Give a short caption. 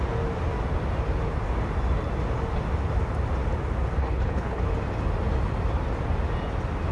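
A freight train rolling across a long stone-arch railroad bridge: a steady, even rumble of the passing cars, with faint thin tones coming and going.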